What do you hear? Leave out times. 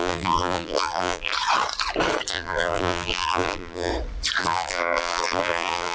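Close-miked eating sounds: a person biting into and chewing a soft pink dessert coated in green powder.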